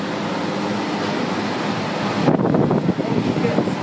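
Steady whir of refrigeration unit fans. About two and a half seconds in, louder, uneven, choppy sound joins it.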